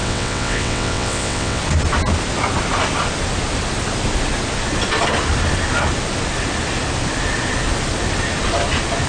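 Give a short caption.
Afterlight Box ghost-box software output.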